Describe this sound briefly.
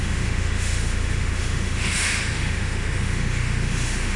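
Forklift engine running.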